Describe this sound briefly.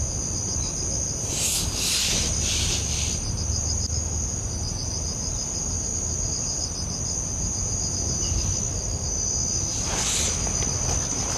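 Insects trilling steadily at a high pitch with an even pulsing beat, with a few short rustles and knocks breaking in.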